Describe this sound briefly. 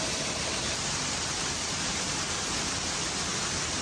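Waterfall: water falling and splashing in a loud, steady, even rush.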